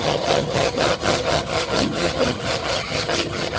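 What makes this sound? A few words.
iron filings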